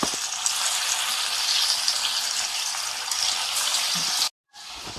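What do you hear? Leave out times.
Pieces of coriander vadi frying in hot oil in an aluminium kadhai, with a loud, dense sizzle as they go into the oil.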